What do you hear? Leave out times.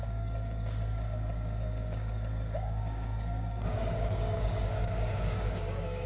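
Tractor engine running steadily, heard from inside the cab while it pushes snow with a front-mounted blade.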